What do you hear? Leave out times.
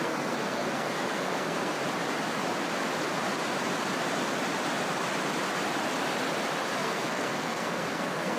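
Ardèche river in flood after heavy rain, its high, fast water rushing steadily through rapids.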